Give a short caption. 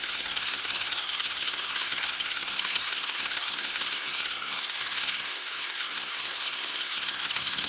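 Steady hiss, strongest in the treble and with little low end, running evenly throughout.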